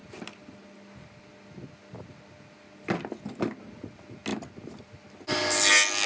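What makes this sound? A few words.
table saw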